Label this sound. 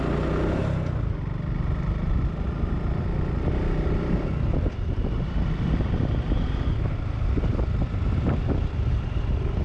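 motorcycle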